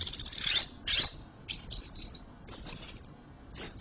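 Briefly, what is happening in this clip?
Caged cucak ijo (greater green leafbird) singing in full 'gacor' form.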